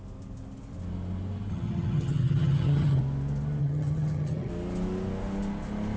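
Race car engine accelerating under load, its pitch climbing slowly for several seconds after it grows louder about half a second in.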